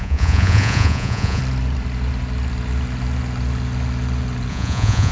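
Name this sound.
tractor engine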